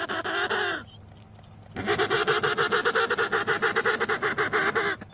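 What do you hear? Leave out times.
Emperor penguin calling.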